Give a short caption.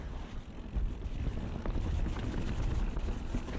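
Mountain bike rolling fast down a dirt trail: tyres rumbling over earth and leaves, with frequent rattles and knocks from the bike over bumps and roots, and wind buffeting the microphone.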